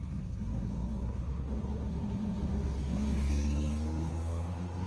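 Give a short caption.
Air-cooled Volkswagen Beetles driving past one after another, their flat-four engines running as they pull away.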